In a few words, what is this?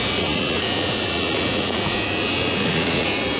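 electrical hum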